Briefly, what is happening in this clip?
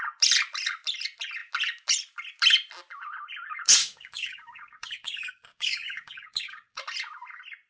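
Budgerigars chattering and warbling without pause, broken by frequent sharp, high chirps and squawks.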